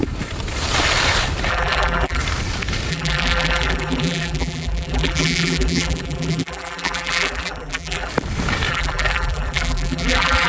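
Wind buffeting the action camera's microphone as a skier descends, with skis hissing and scraping over packed snow in bursts through the turns. The low wind rumble drops away for a second or so about six and a half seconds in, then returns.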